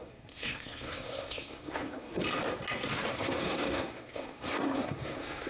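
Cardboard box being opened by hand and white foam packing strips pulled out: irregular rustling and scraping of cardboard flaps and foam, with a couple of sharp knocks, about two and four and a half seconds in.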